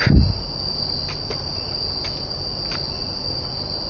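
Steady high-pitched chorus of night insects, with a single loud low thump just after the start and a few faint clicks.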